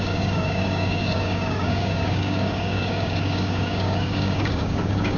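Heavy diesel engine of a bored-pile drilling rig running steadily at a constant speed, with a faint wavering whine over the low drone. A brief sharp clatter comes near the end.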